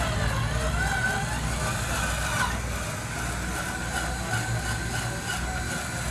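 Tamiya Unimog RC crawler's electric motor and gearbox whining as it creeps over dirt, the pitch sagging and rising with the throttle and then holding steady. A low, steady engine-like rumble runs underneath.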